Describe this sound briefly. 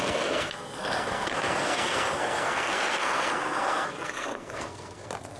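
Skateboard wheels rolling on concrete, with a few sharp clacks from the board. The rolling noise changes abruptly a few times.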